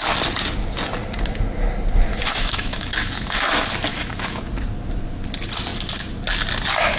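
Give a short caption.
Trading-card pack wrappers being torn open and crinkled by hand, with cards being handled and sorted between them.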